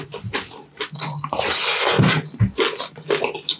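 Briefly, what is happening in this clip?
Close-miked chewing and loud crunching of crispy deep-fried chicharon bulaklak (pork mesentery).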